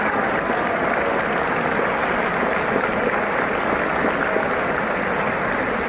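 Large audience in a hall applauding: steady, dense clapping from many people.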